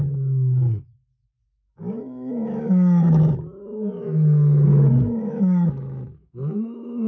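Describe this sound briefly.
African lions roaring, the lioness among them: about five long, deep roars, each falling in pitch.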